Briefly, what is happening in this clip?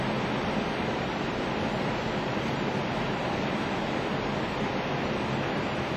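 Steady rushing airflow and engine noise inside an Airbus A320 flight deck on final approach, an even hiss with no breaks.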